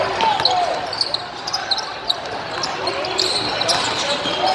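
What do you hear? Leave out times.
Basketballs bouncing on a hardwood-style court with a steady babble of players' and spectators' voices echoing in a large indoor hall, and brief high sneaker squeaks now and then.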